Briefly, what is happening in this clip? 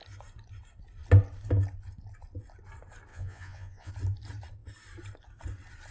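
A dog eating from a stainless steel bowl: wet chewing and licking, with the tongue and food clicking and the metal bowl clinking.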